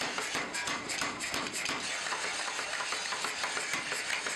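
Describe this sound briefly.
Mechanical power hammer striking a red-hot steel cleaver blank in a rapid, steady run of blows.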